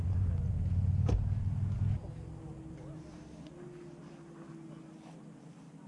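Loud low rumble on the microphone with a single click in the middle, cutting off abruptly about one and a half seconds in. A faint steady hum of a distant engine follows, drifting slightly in pitch.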